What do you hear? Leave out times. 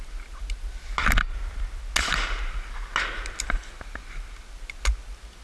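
Shotguns firing: a string of sharp reports with echoing tails.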